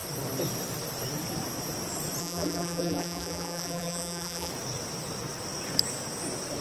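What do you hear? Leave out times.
Steady high-pitched insect chorus: a continuous drone of several even tones.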